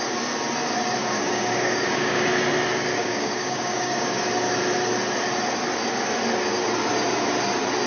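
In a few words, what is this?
vacuum cleaner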